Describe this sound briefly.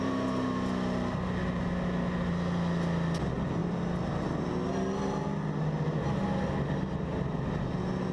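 Circle-track race car's engine heard from inside the cockpit, running at modest caution-pace revs with slow rises and falls in pitch.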